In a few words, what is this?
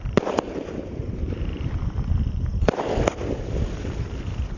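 fireworks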